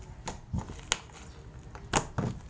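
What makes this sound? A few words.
slime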